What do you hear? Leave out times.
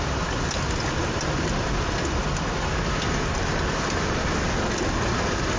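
A car driving on a rough mountain dirt road, heard from inside: steady engine and tyre rumble with scattered small clicks and rattles from gravel and the bodywork.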